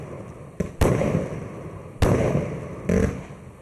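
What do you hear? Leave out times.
MAXSEM MC116 'Scintillant' 64-shot, 1-inch-calibre fireworks cake firing.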